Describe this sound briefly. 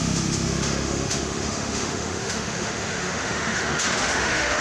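A motor vehicle's engine running close by.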